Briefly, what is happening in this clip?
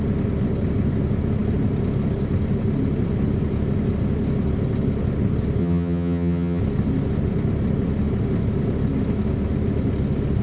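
The Caterpillar C13 ACERT inline-six diesel of a 2007 MCI D4500CL coach bus, running steadily at an even pitch, heard from inside the cabin.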